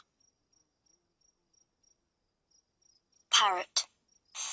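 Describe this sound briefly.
Recorded animal calls in three separate stretches with near silence between them.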